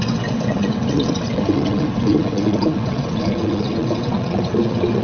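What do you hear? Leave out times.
Water poured from a glass pitcher into a narrow-necked glass bottle: a steady splashing stream, with a low tone that rises slowly in pitch as the bottle fills.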